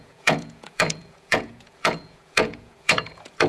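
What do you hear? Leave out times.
Hammer striking the back of an axe set into a log, driving the blade down to cut the cog of a saddle-notch corner joint.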